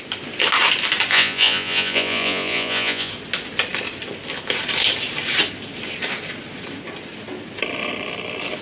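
Paper rustling and crinkling with small clicks and taps as strips of folded paper are woven through one another by hand.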